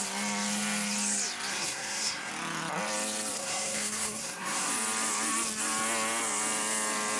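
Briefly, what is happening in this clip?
Small petrol engine of lawn-care equipment running continuously, a steady hum with higher tones that waver in pitch.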